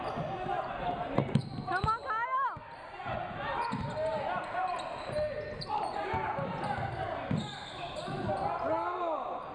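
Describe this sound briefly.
Basketball being dribbled and bounced on a hardwood gym floor during a game, with players' and spectators' voices echoing around a large hall.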